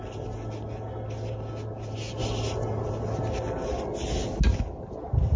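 Cotton macrame cord rubbing and sliding through fingers as it is wrapped tightly around a bundle of cords for a gathering knot. There is one sharp knock about two-thirds of the way through, then a soft low thump.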